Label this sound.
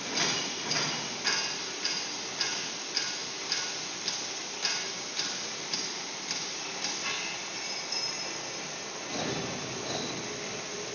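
metal strikes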